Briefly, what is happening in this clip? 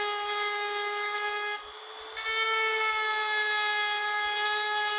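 High-speed OMAX Extra rotary tool (bormashina) whining steadily while its small burr engraves lettering into painted metal, with a grinding scratch from the bit.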